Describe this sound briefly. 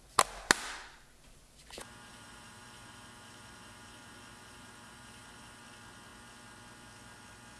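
Tools and a plastic tool case being handled on a workbench: a string of sharp clicks and knocks.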